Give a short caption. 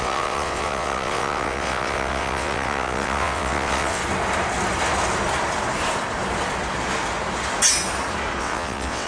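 Freight train tank cars rolling slowly past with a steady wheel rumble and rail clatter, heavy wind buffeting the microphone.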